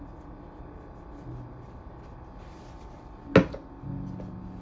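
A plastic seasoning shaker is shaken lightly over raw ribeye steaks, then set down with a single sharp knock about three and a half seconds in.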